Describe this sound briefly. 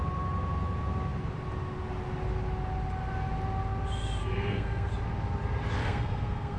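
DAF truck's diesel engine and road noise heard inside the cab while driving: a steady drone whose pitch slowly shifts.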